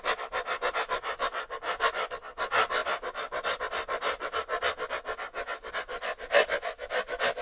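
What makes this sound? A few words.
animals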